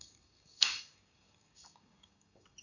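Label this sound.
whiteboard marker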